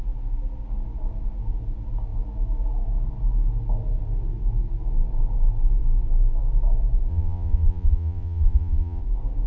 Ventspils, Latvia, pier fence
Geophone on pier fence. Very low frequancies.
Kurzeme, Latvija, 14 July